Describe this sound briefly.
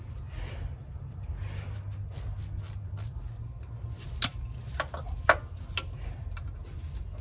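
Scattered small clicks and taps of gloved hands working a coolant hose onto the fitting of a replacement air valve.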